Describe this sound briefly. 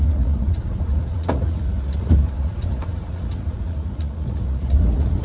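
Hyundai HB20 1.6 automatic's four-cylinder engine and tyres rumbling low, heard from inside the cabin, driving slowly on a wet street.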